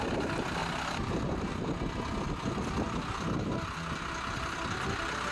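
Converted school bus's engine idling steadily as people climb aboard.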